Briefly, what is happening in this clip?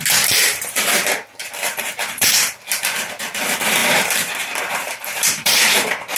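Plastic toy engine being crushed under high-heeled sandals on a tile floor.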